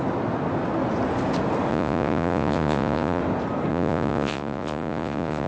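Steady city street traffic noise, a dense wash of passing cars and other vehicles, with a few brief sharp ticks or clicks over it.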